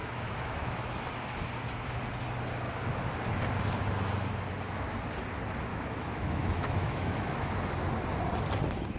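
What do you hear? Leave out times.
Riding a Bird electric kick scooter along a street: steady rushing road and air noise with a low hum.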